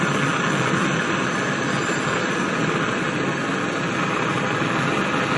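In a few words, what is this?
blow torch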